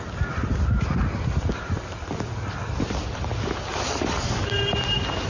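Footsteps climbing stone steps, with crows cawing in the background.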